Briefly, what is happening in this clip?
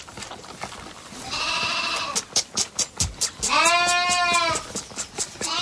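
Hungry Zwartbles lambs bleating over and over at bottle feeding: about a dozen separate calls, each rising and falling in pitch, some in quick pairs.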